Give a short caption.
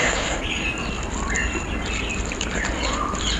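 Bare fingers mixing and squishing wet panta bhat (soaked water rice) with potato fry on a steel plate.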